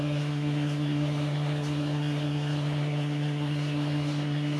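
A steady low hum of two held tones, unchanging, with no knocks or clicks over it.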